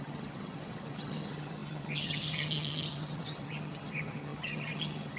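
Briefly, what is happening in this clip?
Birdsong: sharp high chirps and a short buzzy trill.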